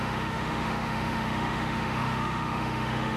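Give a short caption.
Portable generator's small engine running steadily at constant speed under a hiss of rain.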